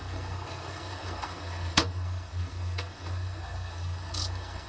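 Outboard boat engines running at trolling speed, a steady low drone. A sharp click about two seconds in and a softer one a second later.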